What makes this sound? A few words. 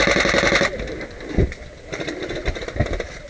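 airsoft gun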